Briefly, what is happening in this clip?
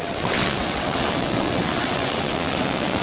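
Breaking surf washing in shallow water, with strong wind buffeting the microphone, a steady rushing noise throughout.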